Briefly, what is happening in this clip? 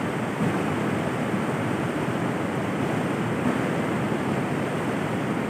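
Flowing river water: a steady, unbroken rush.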